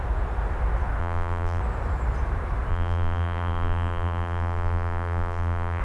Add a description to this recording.
Berlin Karow, suburb, nature reserve Karower Teiche, forest ambience dominated by nearby Autobahn A10 drone, (Sony PCM D50, DPA4060)